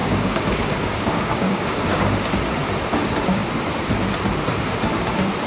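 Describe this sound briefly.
A steady rushing noise, with the low hum of a Jeep Wrangler's engine coming and going as it crawls over rock.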